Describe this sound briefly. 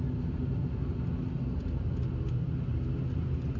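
Airliner engines and cabin noise heard from inside the cabin while taxiing: a steady low drone.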